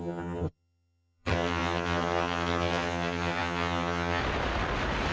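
Wind rushing over the microphone of a moving two-wheeler, with its road and engine noise, a steady rushing noise. It cuts out completely for under a second about half a second in, then picks up again just as before.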